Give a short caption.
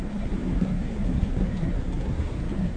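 Steady low engine and road rumble from inside a moving car.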